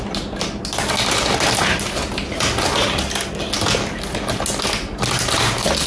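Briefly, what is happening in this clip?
Irregular light clicking and crinkling of plastic sweet wrappers being handled.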